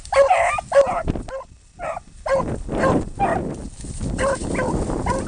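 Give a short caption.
Beagles baying while running a rabbit: a run of short chop barks.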